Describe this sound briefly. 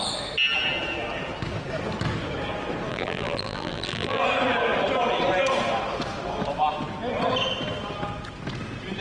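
Indoor basketball game: voices of players and onlookers calling out and talking, with the ball bouncing on the hardwood court, all echoing in a large sports hall.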